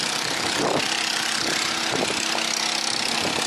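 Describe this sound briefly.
An engine chugging steadily with an even droning hum.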